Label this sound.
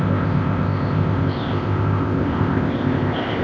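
traffic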